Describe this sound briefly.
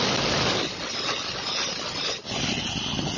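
DeWalt angle grinder with a diamond core bit boring a hole through a marble stair tread: a steady, harsh grinding noise.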